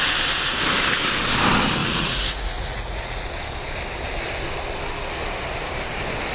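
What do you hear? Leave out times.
Two Jorge smoke fountains burning with a steady hiss of escaping smoke.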